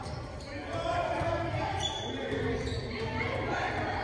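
A basketball bouncing on a hardwood gym floor in a large echoing gym, with voices talking in the background.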